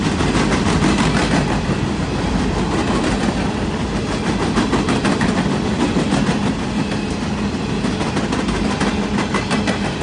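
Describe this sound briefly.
Coal hopper cars of a CSX coal train rolling past at trackside, loud and steady. The steel wheels make rapid clicks on the rails over a continuous rumble.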